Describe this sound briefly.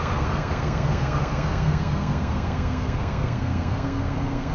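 Road traffic outside: a steady low rumble of passing vehicles with an engine hum that drifts slightly in pitch. It starts abruptly after a brief dropout at an edit.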